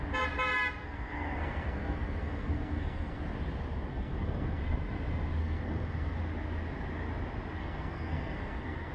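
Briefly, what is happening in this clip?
Busy city-street traffic heard from a moving bicycle, with steady wind and road rumble on the microphone.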